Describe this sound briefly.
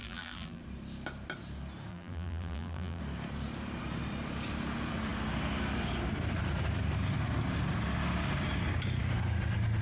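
Brick and trowel clinking and scraping during bricklaying.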